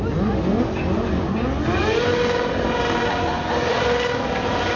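Stunt motorcycle engine revving in a few quick rising blips, then held at high revs while the rear tyre spins and smokes on the tarmac.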